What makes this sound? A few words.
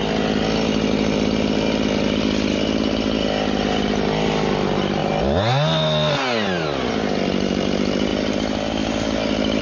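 chainsaw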